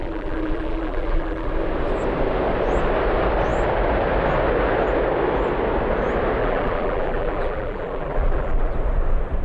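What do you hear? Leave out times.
Boeing 767-200 cargo jet landing.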